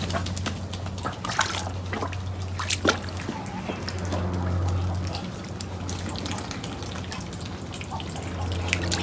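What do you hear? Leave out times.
Rainwater dripping and tapping in scattered irregular drops over a steady low rumble.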